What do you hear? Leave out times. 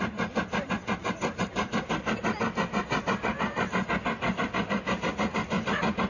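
Steam locomotive working hard across a viaduct, its exhaust chuffing in a fast, even beat that grows steadily louder as it approaches.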